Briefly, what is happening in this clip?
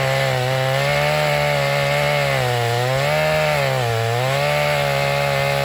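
Stihl MS 881 two-stroke chainsaw on a chainsaw mill ripping through white oak at full throttle, its pitch dipping several times as the cut loads the engine.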